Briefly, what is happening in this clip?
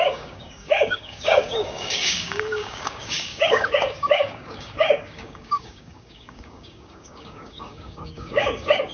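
A dog barking in quick runs of yaps, four bursts of several rapid barks each, with quieter gaps between.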